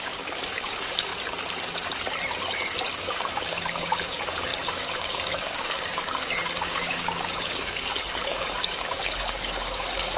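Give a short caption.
Water boiling in a stainless steel pot: a steady bubbling hiss with many small pops.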